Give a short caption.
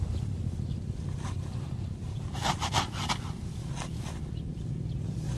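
Dry straw rustling and crunching as it is pushed by hand into woven sacks.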